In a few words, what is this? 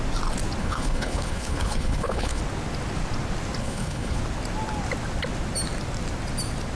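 animal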